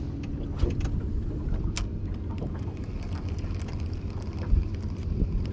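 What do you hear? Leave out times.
Steady low rumble of wind and choppy water around a small metal jon boat, with a few light, sharp clicks.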